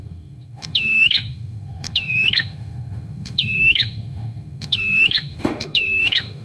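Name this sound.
tailorbird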